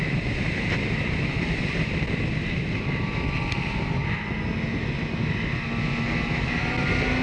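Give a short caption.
Kawasaki ZX-10R inline-four engine accelerating.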